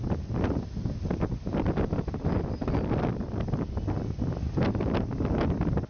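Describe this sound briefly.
Strong wind buffeting the camera's microphone, a loud low rumble that rises and falls unevenly with the gusts.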